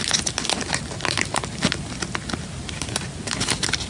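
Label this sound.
paper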